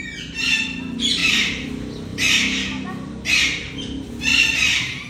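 Rose-ringed parakeets screeching: about five harsh squawks, roughly a second apart, some with short bending glides in pitch.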